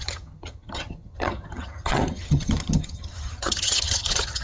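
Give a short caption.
Foil trading card pack crinkling and tearing as it is handled and ripped open by hand.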